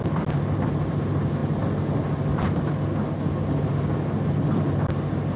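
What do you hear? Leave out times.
Indesit IDC8T3 condenser tumble dryer running: a steady low motor hum with irregular light clicks and knocks from the tumbling drum.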